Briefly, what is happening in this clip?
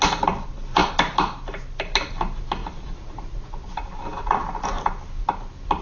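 Hex key turning a grub screw into the pedal hinge of a KingSong KS18XL electric unicycle.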